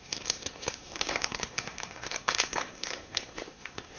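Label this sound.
plastic bag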